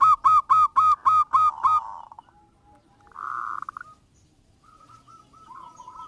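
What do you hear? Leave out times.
Zebra dove (perkutut) cooing: repeated phrases of rapid staccato coos.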